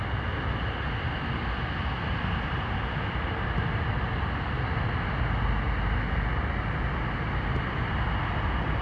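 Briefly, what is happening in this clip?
Jet engines of a twin-engine regional jet running on the runway.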